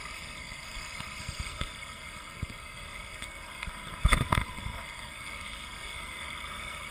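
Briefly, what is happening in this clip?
Steady outdoor background hiss with two sharp knocks.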